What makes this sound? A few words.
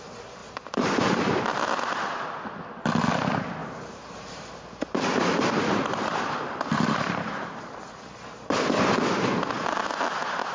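fireworks cake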